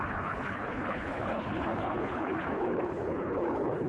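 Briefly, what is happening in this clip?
Jet noise of BAE Hawk jet trainers flying past in formation.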